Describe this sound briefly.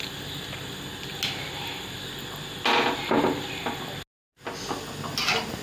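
Wire spider skimmer stirring cauliflower florets in simmering salted water in a metal kadai, with a few sharp metal clinks against the pan.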